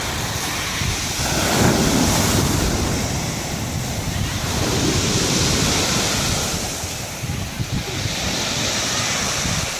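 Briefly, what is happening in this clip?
Sea waves breaking on a pebble beach and washing up over the stones.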